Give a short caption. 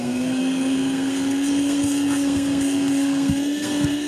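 Home Depot Bucket Head wet/dry vacuum powerhead, sitting on a five-gallon bucket, switched on.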